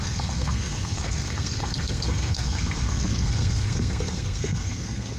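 Steady hiss with a few small sharp clicks of a screwdriver and screws being worked on a DSLR camera body, the loudest about two and a half seconds in; the hiss fades away near the end.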